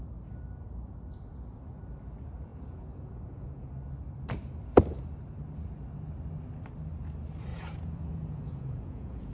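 A shot from a vintage Browning Explorer recurve bow: a light snap about four seconds in, then about half a second later one loud, sharp crack, the arrow striking. Crickets chirr steadily throughout.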